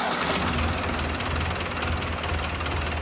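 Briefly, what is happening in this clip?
Ford 861 Powermaster tractor's four-cylinder diesel engine starting up.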